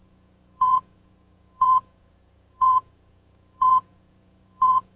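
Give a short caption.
Countdown leader beeps on a videotape: a short blip.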